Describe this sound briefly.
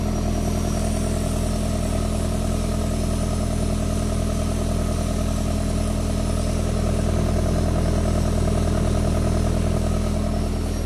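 Powercity diesel generator set running steadily while being tested on a load bank.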